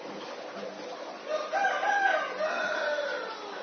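A rooster crowing once, a single arching call about two seconds long that starts about one and a half seconds in.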